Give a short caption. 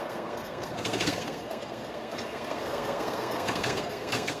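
Cab noise of a Scania K320IA bus under way: a steady rumble of engine and road with frequent rattles and clunks from the bodywork and fittings, and a few sharper knocks.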